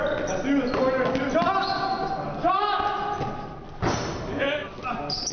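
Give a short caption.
Basketball game in a gymnasium: a ball bouncing on the hardwood court among players' voices calling out, with the hall's echo.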